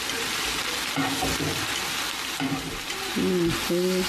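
Sliced bell peppers sizzling in oil in a nonstick frying pan, with a few sharp clicks as metal tongs turn them. A voice is heard briefly near the end.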